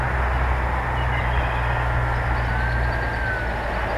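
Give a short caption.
Distant whine of the model float plane's motor.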